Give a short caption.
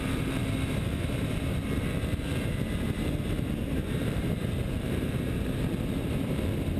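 Kymco Quannon 125 motorcycle engine running at a steady cruise under heavy wind rush, its note holding a near-steady pitch with small rises and dips.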